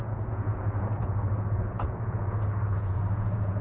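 A steady low rumble with two sharp knocks of stone on stone, about two seconds apart, as stones are laid along the base of a wall.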